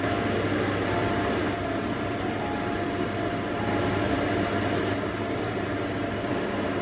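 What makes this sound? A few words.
gas stove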